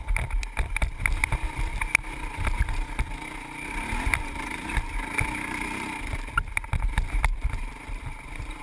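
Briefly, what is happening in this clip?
Honda CRF450X single-cylinder four-stroke dirt bike engine running under way, its pitch rising and falling with the throttle, with wind buffeting the helmet-mounted microphone.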